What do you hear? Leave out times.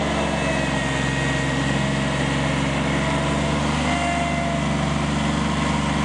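John Deere 4100 compact tractor's small three-cylinder diesel engine running steadily as the tractor drives.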